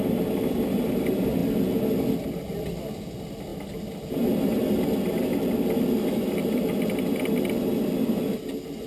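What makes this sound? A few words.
steam locomotive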